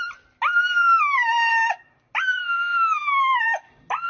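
A puppy crying out in long, high-pitched yelps while being held down and given an injection, the cries of a dog in pain and distress. There are about three drawn-out cries, each a second or more and falling in pitch at its end, and another starts near the end.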